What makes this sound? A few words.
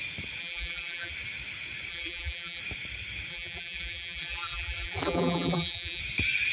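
crickets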